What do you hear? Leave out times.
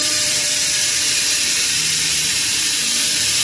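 2003 Quintax five-axis CNC router running: its axis drives hum in low tones that shift in steps as the head moves between positions, over a steady hiss.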